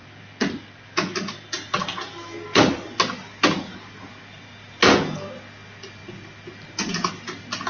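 Computer keyboard typing in short, irregular runs of keystrokes, with one key struck noticeably harder about five seconds in.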